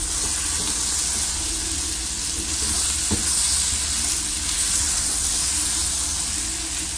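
Onion, garlic, plantain and calabresa sausage sizzling in margarine in a frying pan over high heat: a steady frying hiss, with one faint click about three and a half seconds in.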